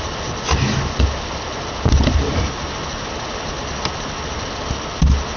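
A few scattered clicks and knocks from a computer keyboard and mouse, over a faint steady hiss; the loudest click comes about five seconds in.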